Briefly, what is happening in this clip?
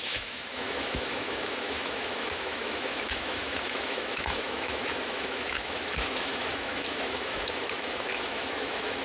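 Scrapes and knocks of hand digging on a rocky slope: a short-handled hoe biting into soil and stones, with cement blocks being handled.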